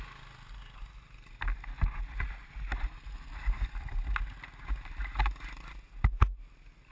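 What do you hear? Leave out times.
A 2001 KTM 200EXC two-stroke dirt bike engine working hard up a climb, its revs wavering up and down.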